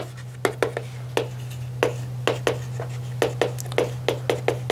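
Chalk being written on a chalkboard: a string of sharp, irregular clicks and short scratches, a few each second, as each stroke strikes the board, over a steady low hum.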